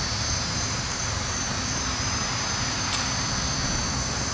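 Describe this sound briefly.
Steady insect chorus: several high, unbroken tones held evenly throughout.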